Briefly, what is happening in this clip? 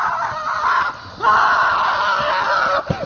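A person screaming.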